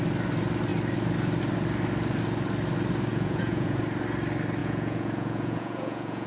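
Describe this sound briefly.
A motor running steadily with a low, even drone. Its tone and loudness shift abruptly several times.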